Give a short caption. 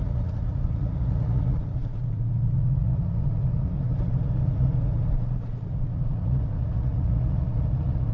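Peterbilt 379 semi truck's diesel engine running steadily while the truck moves along, a low drone heard inside the cab.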